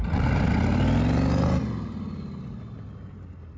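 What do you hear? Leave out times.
Turbo-diesel engine of a hot-rodded vintage Ford tractor, running through a straight stack and revved hard in short bursts.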